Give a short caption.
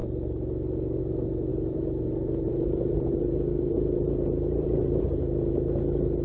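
Honda NC700 motorcycle's parallel-twin engine running steadily at low road speed on a rough gravel track.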